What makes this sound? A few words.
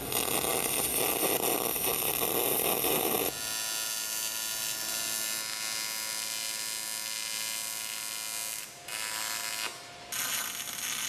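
welding arc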